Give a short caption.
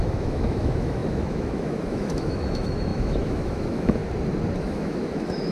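Steady outdoor rush of wind and flowing river water.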